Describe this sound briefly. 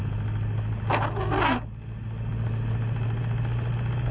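Vehicle engine and road noise heard from inside the cab while driving.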